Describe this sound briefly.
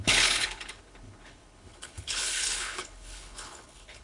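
Loose LEGO Technic plastic parts clattering onto a hard surface in three bursts.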